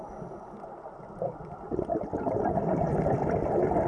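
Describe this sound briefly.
Scuba diver breathing through a regulator underwater.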